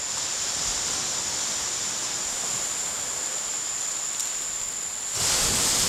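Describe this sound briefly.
Outdoor forest ambience: a constant rushing noise under a steady, thin high-pitched whine.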